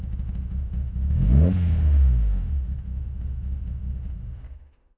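Car engine revving: one quick rev blip that rises and falls about one and a half seconds in, then a low, pulsing rumble that fades out near the end.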